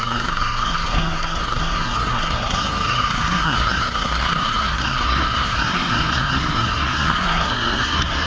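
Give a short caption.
A 14 hp rental kart engine running continuously at racing revs, its pitch rising and falling slightly.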